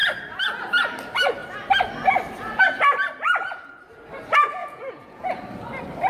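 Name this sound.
dog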